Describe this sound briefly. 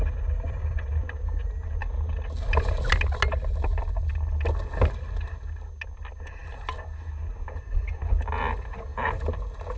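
Airflow rushing over the microphone of a camera mounted on a hang glider's wing in low flight, with a steady low rumble.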